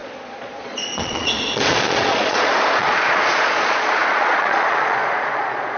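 A referee's whistle blows briefly about a second in and rises slightly in pitch. Then comes a sharp thud and a burst of crowd noise in the hall that slowly dies away over several seconds.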